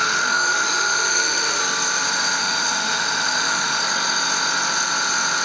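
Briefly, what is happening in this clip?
Sachman X12 CNC milling machine's end mill taking a roughing pass in AISI 304 stainless steel.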